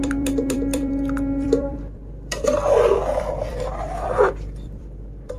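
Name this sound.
pouring water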